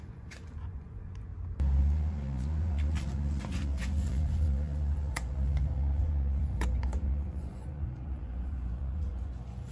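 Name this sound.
mechanical hum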